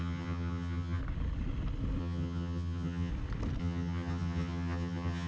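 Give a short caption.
Wind buffeting the action camera's microphone as a Yeti SB66 mountain bike descends a dirt trail at speed, with tyre noise underneath.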